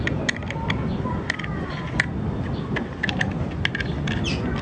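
Irregular small clicks and taps, a few a second, from tightening the fittings that clamp a chainsaw attachment onto an angle grinder.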